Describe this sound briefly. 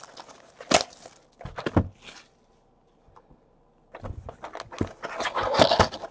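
Cardboard trading-card hobby boxes being handled on a table: sharp knocks and clicks as they are picked up and set down, a short pause.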